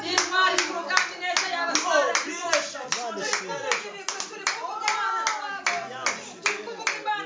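Hands clapping a steady beat, about three claps a second, over several people's voices.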